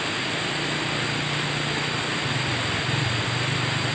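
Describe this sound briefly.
Shallow rocky river rushing steadily as it breaks white over boulders in small rapids.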